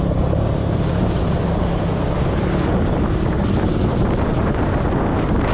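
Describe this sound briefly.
ATV engine running at a fairly steady pitch while riding, with wind noise on the microphone.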